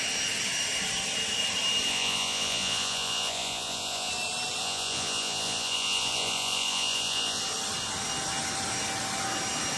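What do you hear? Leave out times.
DeWalt 60V FlexVolt brushless handheld blower running steadily: a rush of air with a steady fan whine on top.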